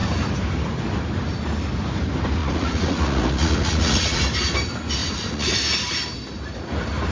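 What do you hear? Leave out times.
Freight cars of a long train rolling past close by: a steady rumble of steel wheels on rail with clicking and knocking at the rail joints.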